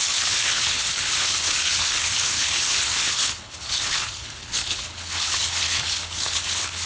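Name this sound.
dry leaves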